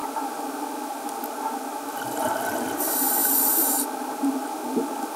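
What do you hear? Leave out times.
Muffled underwater noise picked up by a camera in a housing, with one scuba diver's breath.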